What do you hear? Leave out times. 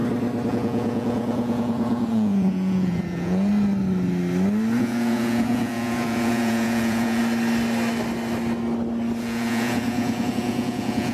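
Citroën AX rally car's engine revving.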